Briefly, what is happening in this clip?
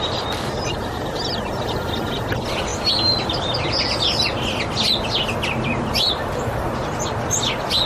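A flock of small birds calling together in a tree: many short, overlapping chirps with a few brief trills mixed in.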